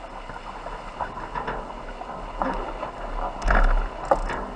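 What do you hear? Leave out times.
Small sailboat under way, heard from a camera at the masthead.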